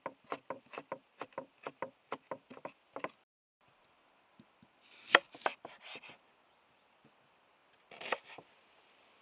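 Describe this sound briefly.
Chef's knife chopping on a wooden cutting board.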